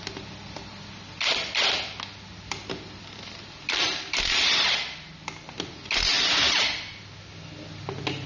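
Impact wrench spinning out crankcase bolts in a string of short bursts, two close together about one and a half seconds in, then three more between about four and seven seconds in, with small clicks of the tool and bolts in between.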